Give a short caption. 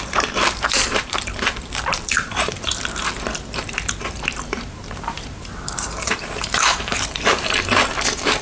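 Close-miked eating: crisp crunches of biting and chewing fried seaweed chips (gimbugak), with softer chewing and mouth sounds between.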